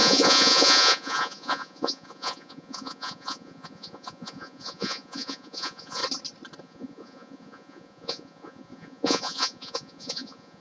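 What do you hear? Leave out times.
Plastic film over a rolled diamond-painting canvas crinkling as the canvas is unrolled, in several bursts.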